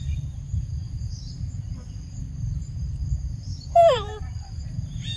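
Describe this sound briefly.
Forest ambience: a steady high insect drone, scattered short bird chirps and a low rumble underneath.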